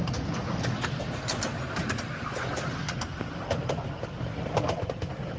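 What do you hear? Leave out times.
Miniature railway train rolling along the track: a steady low rumble of the wheels with frequent sharp clicks and knocks from the rail joints.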